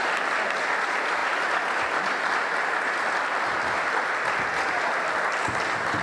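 Audience applauding steadily as the player is introduced, the clapping dying away just after.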